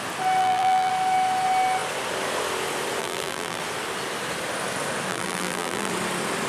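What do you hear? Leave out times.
Road traffic running steadily as a medium bus crosses close by.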